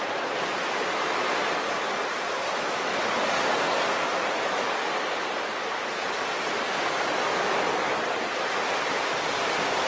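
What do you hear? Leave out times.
Baltic Sea surf breaking on a sandy beach.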